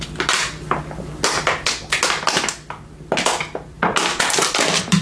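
Thin disposable plastic water bottle crinkling and crackling in the hand as water is drunk from it, its walls buckling and popping in irregular runs.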